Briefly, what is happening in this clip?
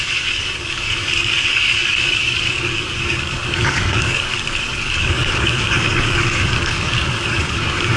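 Bicycle rolling along a dirt trail, picked up by a camera carried on the ride: a steady rush of tyre and rattle noise with a constant high hiss.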